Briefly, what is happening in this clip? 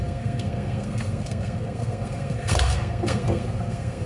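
A large halibut flipped over onto a plastic cutting board.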